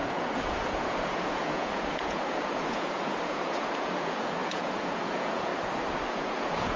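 Flowing river water rushing steadily, an even hiss of moving current, with two light clicks about two and four and a half seconds in.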